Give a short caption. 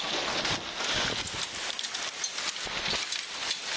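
Hail pelting down on surfaces: a dense, steady clatter of countless small hailstone impacts.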